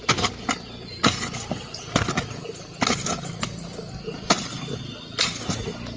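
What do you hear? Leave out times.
A blade chopping into wood.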